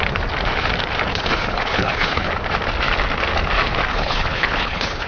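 Wood campfire burning hard, crackling steadily with many small snaps and a sharper pop about five seconds in.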